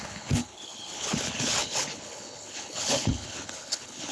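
Handling noise from a phone being set down on a stone ledge: one sharp knock about half a second in, faint rustles, and a softer knock about three seconds in.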